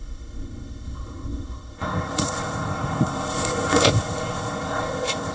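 Golf iron (Callaway Apex MB) striking a ball off a range mat: one sharp, loud crack a little past three and a half seconds in, after a fainter click. Before that there is only quiet, muffled background.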